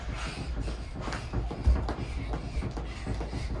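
Skipping rope on carpet: soft, irregular thuds of feet landing and the rope passing, over a low steady rumble.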